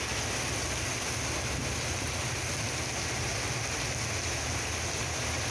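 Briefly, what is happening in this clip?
Heavy rain pouring down steadily, a constant hiss with a low rumble underneath.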